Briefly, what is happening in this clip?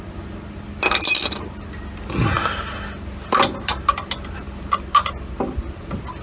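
Hand tools working on a truck's engine from underneath: scattered light metallic clicks and clinks of a wrench on bolts and brackets.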